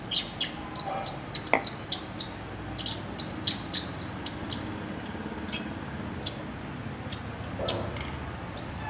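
Irregular small, sharp clicks and ticks of tiny metal dental-handpiece parts being handled and fitted by hand, over a steady low background noise.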